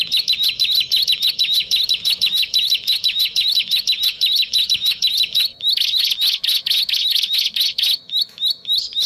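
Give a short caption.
Ciblek (prinia) singing a long, fast, high-pitched trill of rapidly repeated notes, broken by brief pauses a few times.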